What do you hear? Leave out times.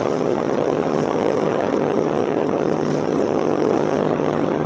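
Steady rushing noise from a moving vehicle, road and wind noise with wind buffeting the microphone.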